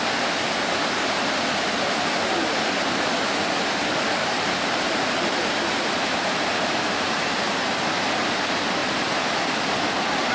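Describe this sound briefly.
A waterfall pouring over rock ledges, a steady, unbroken rush of falling water.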